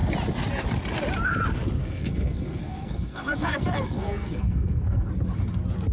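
Indistinct voices calling and chattering at an outdoor gathering over a steady low rumble, with one brief high call about one and a half seconds in.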